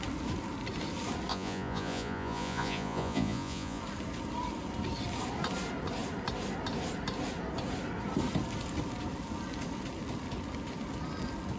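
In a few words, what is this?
wok frying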